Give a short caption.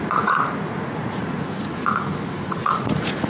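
Soft handling and rubbing sounds from a microfiber cloth working metal polish onto a steel exhaust tip.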